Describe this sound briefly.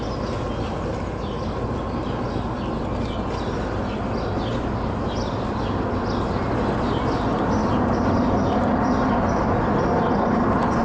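Boeing 787 Dreamliner on final approach with its gear down, its turbofan engines a broad rumble growing steadily louder as it comes overhead.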